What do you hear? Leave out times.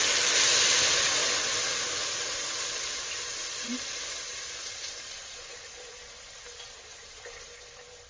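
Homemade vegetable broth poured from a large glass jar into a hot pot of sautéed tofu and carrots.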